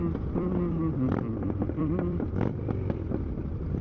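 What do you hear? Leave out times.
Motorcycle engine running at low road speed in traffic, its pitch rising and falling gently with the throttle, over a steady low rumble of road and wind noise.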